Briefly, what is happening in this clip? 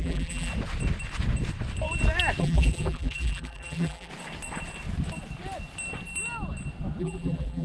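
A bell on a French Brittany's collar rings steadily as the dog works through dry grass and cattails.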